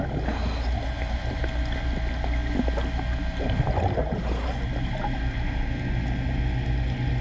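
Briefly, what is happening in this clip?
Underwater recording.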